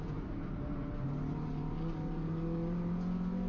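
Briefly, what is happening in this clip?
Honda Civic's D-series four-cylinder engine at full effort on a track lap, heard from inside the cabin.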